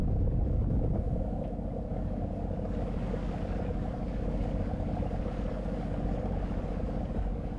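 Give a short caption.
A sailing yacht's inboard engine running steadily under way.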